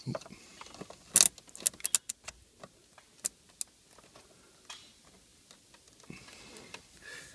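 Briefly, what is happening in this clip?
Irregular small plastic clicks and rattles of a zip tie being wrapped around and cinched on the ignition switch's blue wiring connector.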